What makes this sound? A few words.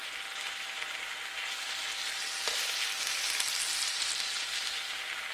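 frying food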